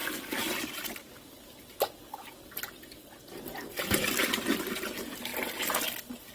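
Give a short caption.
A metal ladle scooping and pouring thick white liquid into a large aluminium pot of herb soup, three pours with the sound of liquid falling, among a few light clinks of the ladle against the pots.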